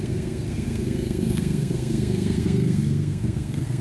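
Engines of nearby road traffic, most likely motorcycles and small vehicles, running with a steady low rumble that swells to its loudest about two and a half seconds in.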